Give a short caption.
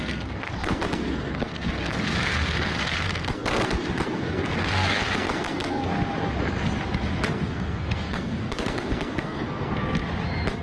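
Fireworks display going off continuously: many bangs and crackling bursts close together.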